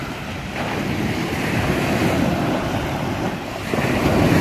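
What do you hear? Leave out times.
Surf breaking on a pebble beach, with wind on the microphone.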